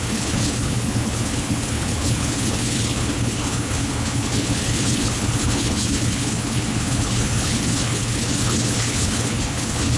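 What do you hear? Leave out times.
Gravity-feed automotive paint spray gun hissing as it lays down a coat of candy paint, in two long passes.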